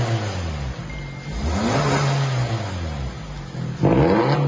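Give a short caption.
Perodua Myvi engine revved repeatedly in short blips through an aftermarket stainless 4-1 extractor and cat-back exhaust with a valvetronic muffler, about ten revs each rising and falling.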